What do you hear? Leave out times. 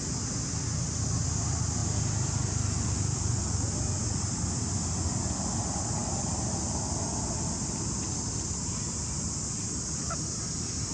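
Steady, loud, high-pitched drone of an insect chorus, with a low rumble beneath it.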